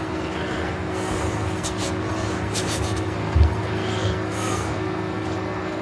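Steady low electrical hum under short rustles of hands and sleeves moving close to the microphone, with a soft bump a little past halfway.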